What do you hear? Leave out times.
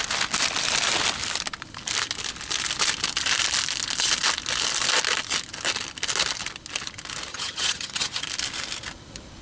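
Plastic food packaging crinkling and rustling in two long stretches. Between them comes a steady low hiss of water boiling in a frying pan on a cassette gas stove.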